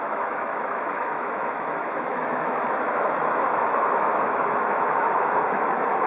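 Eurocopter EC 135 twin-turbine police helicopter flying low overhead, a steady rotor and turbine noise that grows gradually louder.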